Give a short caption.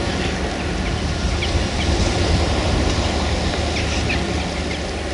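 Outdoor ambience: scattered faint bird chirps over a low steady rumble.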